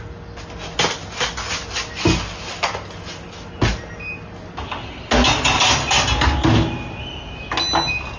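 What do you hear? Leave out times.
Intermittent kitchen handling sounds: clatters and knocks of a dish and utensils on the counter and a toaster oven being loaded, with quiet stretches between them.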